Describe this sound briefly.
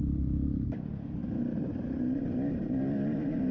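Dirt bike engine running hard and revving up and down under load on an enduro ride, with a couple of abrupt changes in the sound where different riding clips join.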